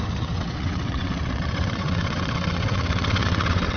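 25 hp outboard motor on a jon boat running steadily at low speed, with a low, even throb, growing slightly louder in the second half.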